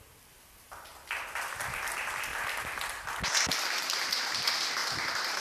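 Audience applauding, starting about half a second in and growing louder over the next few seconds.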